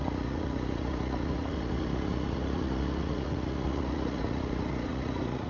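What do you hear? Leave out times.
Hero XPulse 200's single-cylinder engine running as the motorcycle rides a rough, stony track.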